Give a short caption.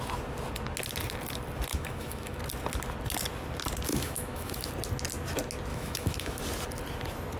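Irregular clicks, taps and crinkly rubbing from a phone camera being handled and repositioned close to its microphone.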